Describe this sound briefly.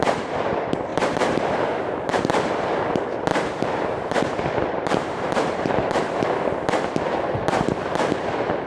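Firework battery (PGE Italian Power 1) firing shot after shot.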